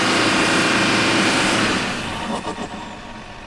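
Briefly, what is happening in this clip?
Pickup truck engine revving hard in about five long surges, rising and falling, while the wheels spin in deep mud trying to break the truck free. The truck is stuck and the spinning does not get it out.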